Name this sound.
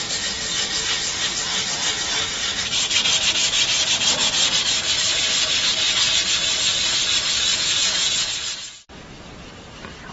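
sandpaper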